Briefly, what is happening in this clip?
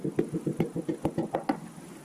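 Hammer handle tapping a piston down through a ring compressor into a cylinder bore of a 350 V8 block.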